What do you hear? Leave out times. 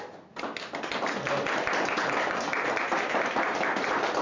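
Small audience applauding.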